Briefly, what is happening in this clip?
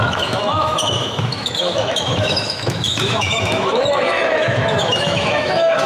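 Floorball game sounds echoing in a large sports hall: players and bench calling and shouting, over repeated knocks of plastic sticks and ball and steps on the court floor.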